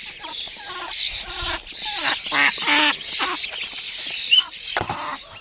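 Ducklings peeping in short high cheeps while adult ducks give a run of low calls, with pecking and scuffling at birdseed on the soil.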